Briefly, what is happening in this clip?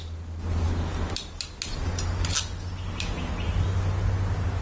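Small hand-held hydraulic cable crimper being worked on a wire terminal.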